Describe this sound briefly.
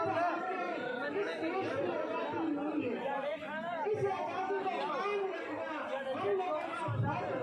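Many people talking at once: overlapping chatter of a gathered group, with no single clear voice.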